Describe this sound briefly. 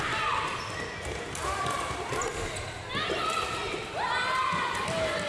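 Floorball play in an echoing sports hall: repeated knocks and clacks of sticks, ball and feet on the court, with children's shouts and voices throughout.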